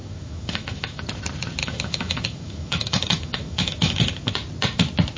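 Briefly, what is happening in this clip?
Light, irregular clicks and taps of small makeup bottles, caps and a brush being handled and set down against a paper plate while foundation is mixed.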